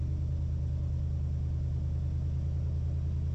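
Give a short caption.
Fourth-gen 4Runner's Toyota 2UZ-FE 4.7-litre V8, with Doug Thorley long-tube headers and an exhaust dumping ahead of the rear axle, heard from under the truck.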